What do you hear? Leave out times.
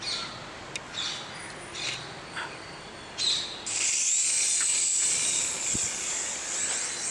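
Birds chirping with a few sharp clicks.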